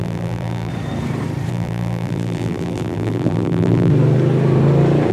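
Small motor scooter engine running with a steady low hum, growing louder a little past halfway.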